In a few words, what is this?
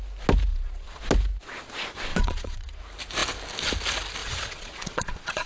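axe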